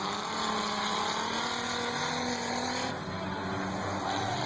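Several figure-8 race cars' engines running hard around the dirt track, their pitches rising and falling over one another as the drivers rev and lift.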